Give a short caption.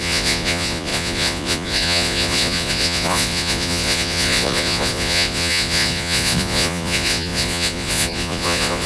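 Construction paper crinkling and rustling in short, irregular crackles as strips are threaded through a woven paper basket, with a few louder taps.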